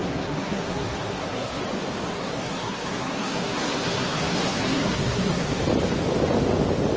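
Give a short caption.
Ocean surf breaking and washing up a sandy beach.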